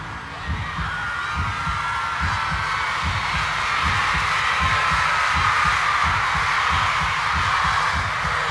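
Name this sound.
concert crowd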